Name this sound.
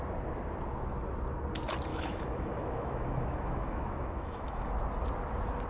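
fish splash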